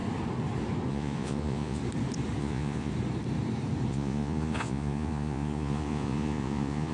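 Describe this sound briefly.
Steady rushing, rumbling wind noise on the microphone in a strong onshore wind.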